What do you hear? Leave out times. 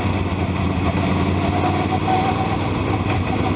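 Dirt modified race car's engine running hard at racing speed, heard from inside the cockpit.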